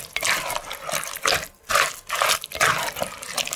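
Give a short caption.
Thin apple slices being mixed through cake batter in a bowl.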